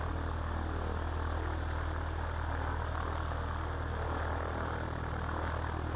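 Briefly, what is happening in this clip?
Aviat Husky bush plane's piston engine and propeller running steadily at low taxi power, a constant low-pitched engine note under a broad rushing noise.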